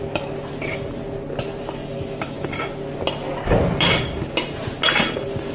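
Chopped cucumber, apple and green pepper pieces being pressed down by hand into a large plastic jar: scattered soft knocks and clicks of the jar and the shifting pieces, coming more often in the second half.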